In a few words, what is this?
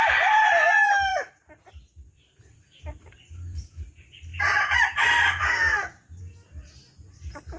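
rooster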